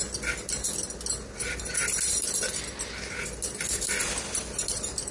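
A raw potato being peeled against a boti blade: short, irregular scraping strokes, a few a second, as the skin is shaved off.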